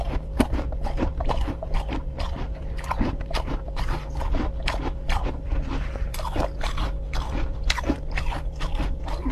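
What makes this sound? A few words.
ice eating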